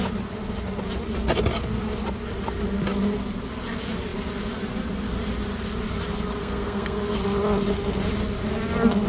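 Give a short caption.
Honeybee colony buzzing as a steady low hum at the exposed combs.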